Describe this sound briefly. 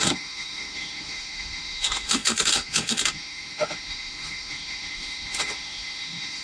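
Steady high-pitched insect chorus, with irregular sharp clicks and clinks scattered throughout, some in quick clusters.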